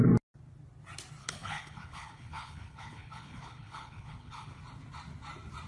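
A black pug gives one short, loud bark right at the start. It is followed by a much quieter stretch of indistinct noise with faint light ticks.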